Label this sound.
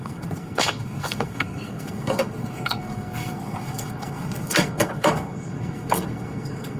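ratchet wrench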